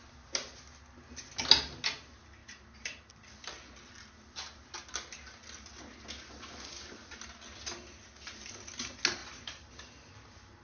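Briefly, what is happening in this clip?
A small toy clattering and skittering across a tile floor as a kitten bats at it: irregular clicks and knocks.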